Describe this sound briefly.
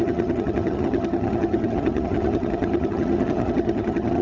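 Midget race car's engine running hard and steady at high revs, heard from the onboard camera, with a low rumble underneath.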